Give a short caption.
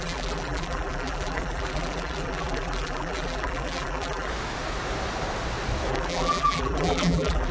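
Steady rushing and low rumble of the Amtrak Empire Builder running at speed, heard from inside a passenger car.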